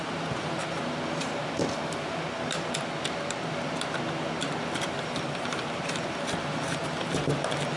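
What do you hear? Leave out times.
Irregular small clicks and ticks from plastic parts being handled and a screwdriver turning a screw into a 3D-printed plastic Raspberry Pi case, over a low steady hum.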